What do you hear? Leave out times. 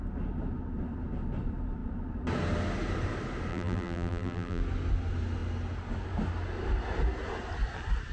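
Diesel railcar heard from inside the carriage, its engine note rising as the train pulls away and gathers speed.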